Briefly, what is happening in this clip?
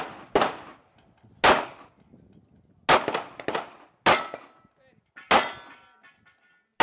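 Pistol fired at steel targets in quick pairs and short strings, with brief pauses between strings. The steel plates answer hits with a metallic clang and a short ring.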